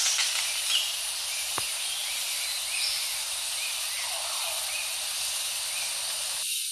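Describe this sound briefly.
Shallow rainforest stream running with a steady hiss.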